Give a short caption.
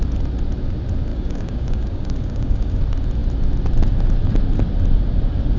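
Steady low rumble of a car driving, with road and wind noise heard from inside the vehicle.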